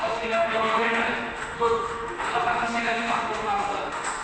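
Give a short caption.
Table tennis balls in rallies at two tables, clicking quickly and irregularly off the paddles and table tops.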